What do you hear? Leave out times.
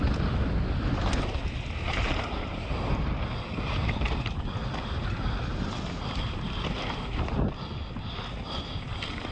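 Wind buffeting the microphone with a steady low rumble of mountain-bike tyres on a dirt trail, broken by frequent short rattles and knocks as the bike rides over roots and rocks.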